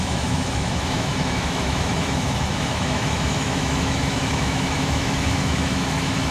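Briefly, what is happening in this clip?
Scania K340EB coach with Irizar PB body under way, heard from inside the passenger cabin: a steady engine drone with road rumble.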